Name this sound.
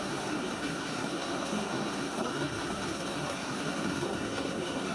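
pile driver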